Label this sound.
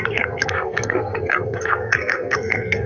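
clay chewing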